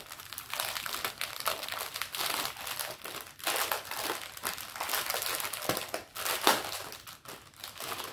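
Small plastic bags from a diamond painting kit crinkling and crackling continuously as they are handled and opened.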